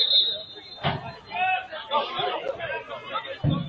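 Indistinct chatter of people talking near the microphone, with a short high steady tone during the first second.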